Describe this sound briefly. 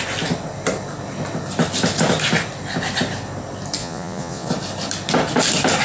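Kitchen knife cutting raw chicken thighs on a thick wooden chopping board: a few irregular knocks of the blade against the wood with quiet handling of the meat between.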